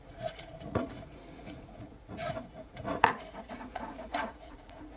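Hands tugging at a stuck circuit board and wiring inside a milk frother's stainless steel body: scattered rubbing and scraping with a few light clicks of plastic and metal.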